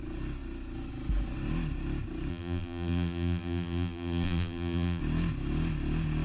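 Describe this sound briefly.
ATV engine working on a rough off-road trail, its pitch rising and falling with the throttle.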